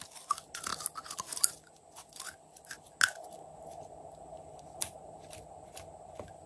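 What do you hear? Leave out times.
Glossy slime being squeezed out of a plastic bear-shaped bottle and handled, giving sticky crackling and popping.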